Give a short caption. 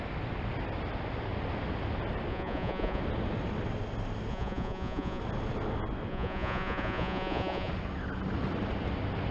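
Wind rushing over a helmet-mounted microphone at riding speed, with a Triumph Street Triple's three-cylinder engine running steadily underneath.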